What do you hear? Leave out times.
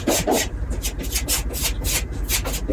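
Putty knife scraping spackle into nail holes in drywall: faint short scrapes and taps, one after another, as each hole is filled and smoothed. A faint low hum runs underneath.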